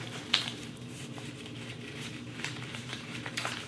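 Resistance mini bands being pushed and stuffed into a small cloth pouch: soft rustling and handling noise, with one sharp click about half a second in, over a faint steady hum.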